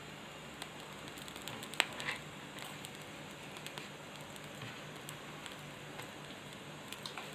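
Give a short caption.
Kitchen knife cutting and scraping a soft sheet of ground chicken-and-bread mixture on a wooden chopping board: quiet soft cuts with a few sharp clicks of the blade on the board.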